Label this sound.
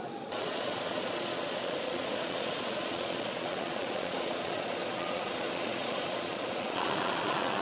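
jet engine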